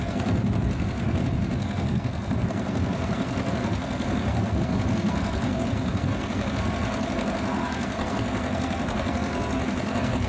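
1948 John Deere B's two-cylinder engine working hard under full load, pulling a weight-transfer sled with a fast, steady popping beat.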